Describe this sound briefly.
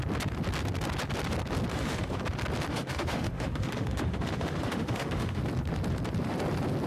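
Wind buffeting a motorcycle-mounted microphone at road speed, a constant rough crackling rush, with the motorcycle's engine running steadily underneath as a low rumble.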